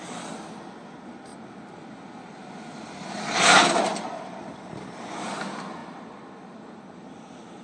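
Steady road and tyre noise heard from inside a moving car's cabin. An oncoming car passes in a rising-and-falling whoosh about three and a half seconds in, and a fainter one passes about five and a half seconds in.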